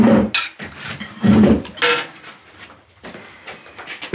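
Tableware clatter at a family meal: soup bowls set down on a table and spoons knocking against plates. Several short knocks and clinks come in the first two seconds or so, then a few fainter clicks near the end.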